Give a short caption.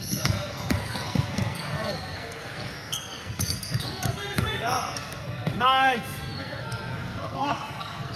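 Basketballs bouncing on a hardwood gym court, with many short sharp thuds, under indistinct voices of players and spectators echoing through a large hall.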